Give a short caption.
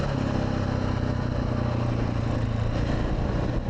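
KTM SMC R supermoto's single-cylinder engine running under way, holding steady revs for stretches.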